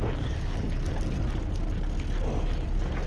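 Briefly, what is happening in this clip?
Charter fishing boat's engine running with a steady low hum, under a hiss of water along the hull and scattered light clicks.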